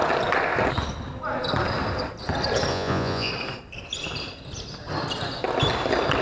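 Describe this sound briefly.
Live sound of a basketball game in a sports hall: the ball bouncing on the court while players shout and call out indistinctly.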